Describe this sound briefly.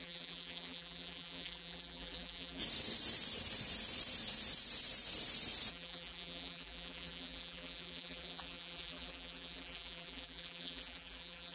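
Chicken pieces and small sausages sizzling in oil in a frying pan, a steady high hiss.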